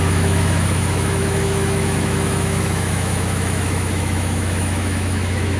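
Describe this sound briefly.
A 1250 kVA diesel generator set running under full load, close to 1000 kW on the meter. It makes a steady, unbroken low drone, heard from outside its sound-insulated container enclosure.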